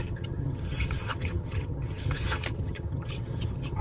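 Paper and handling noise as the vehicle's service booklet is taken out and opened: scraping and rustling with a few sharp knocks, the sharpest right at the start, over a steady low hum in the cab.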